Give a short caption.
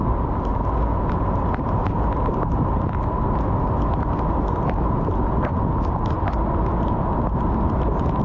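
A car driving on a rain-wet road: steady road and tyre noise, with scattered light ticks at irregular moments.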